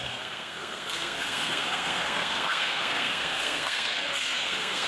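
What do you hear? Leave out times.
Ice hockey play: skate blades scraping and carving the rink ice as a steady hiss, with several sharp knocks of sticks, puck and boards.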